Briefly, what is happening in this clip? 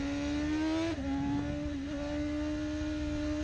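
BMW S1000RR's 999cc inline-four engine pulling hard at high revs with wind rush.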